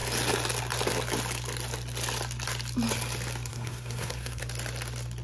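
Plastic bag of cake mix being pulled open and handled, crinkling and crackling with many small clicks.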